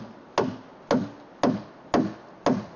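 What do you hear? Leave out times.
A hammer driving nails into a wooden brace.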